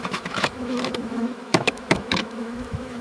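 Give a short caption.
Honeybees buzzing around the hive, a steady hum throughout.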